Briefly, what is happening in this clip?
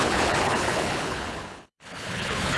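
Steady rushing of river water spilling over a weir.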